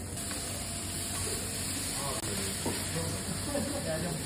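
Shiretoko beef steaks, potato slices and shiitake mushrooms sizzling on a hot teppanyaki iron griddle as they sear. The sizzle grows louder and brighter about half a second in.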